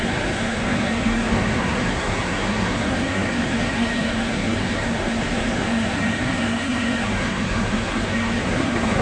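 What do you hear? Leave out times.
Steady drone of a news helicopter's engine and rotor heard from on board, with a constant hum over a wash of noise.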